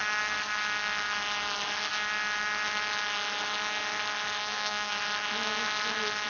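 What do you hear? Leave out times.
DJI F450 quadcopter's four brushless motors and propellers running in a hover: a steady buzzing whine made of several tones that waver slightly in pitch.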